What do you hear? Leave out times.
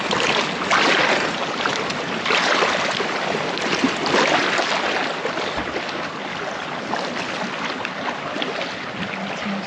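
Small lake waves lapping on a pebble shore.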